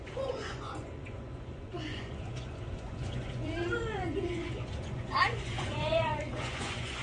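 Water splashing and sloshing in a small swimming pool as a child paddles with a foam pool noodle. Children's voices call out twice in the second half, over a steady low hum.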